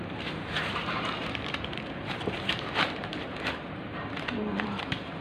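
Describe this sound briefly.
Laptop packaging being handled: a plastic bag crinkling and rustling, with light knocks and scrapes of cardboard and foam.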